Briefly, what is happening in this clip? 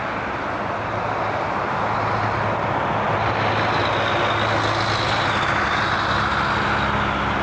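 Airbus A380's Rolls-Royce Trent 900 jet engines passing by.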